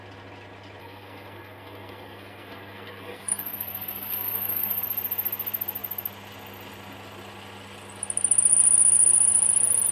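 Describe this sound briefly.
Benchtop pillar drill's motor running steadily, with two louder passes of the bit cutting into an oak workpiece that add a high-pitched squeal.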